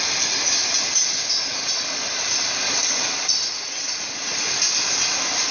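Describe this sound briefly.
Passenger coaches of a Pakistan Railways express train rolling past close by: a steady, loud noise of steel wheels running on the rails, with occasional clacks.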